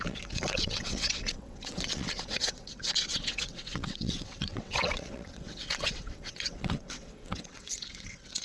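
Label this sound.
water splash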